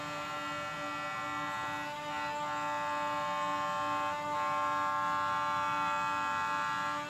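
Alsthom diesel locomotive's horn sounding one long, steady blast as the train approaches, over a low rumble from the train.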